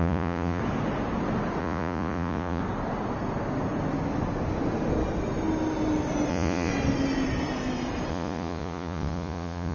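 Road traffic on a multi-lane street, a steady rumble of passing cars. About five and a half seconds in, a vehicle goes by with an engine whine that falls in pitch as it passes.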